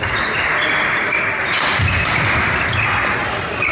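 Badminton rally on an indoor court: sharp racket hits on the shuttlecock starting about two seconds in, with sports shoes squeaking and feet thudding on the court floor.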